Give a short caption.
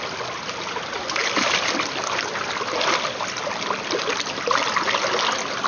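Shallow stream running over rocks.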